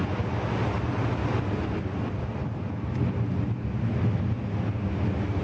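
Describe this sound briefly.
Boeing 767-300's twin jet engines at takeoff thrust as the airliner climbs away.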